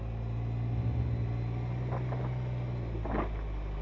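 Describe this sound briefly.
Lifted 4x4 pickup's engine revving up and down in slow surges as it crawls over rocks, with a few sharp knocks late on.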